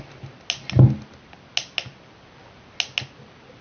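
Several sharp button clicks on a colour-changing lighting device's control, mostly in close pairs, as the light is switched to a new colour. A duller thump about a second in.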